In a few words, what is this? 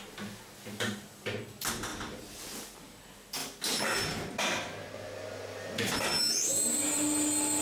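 lift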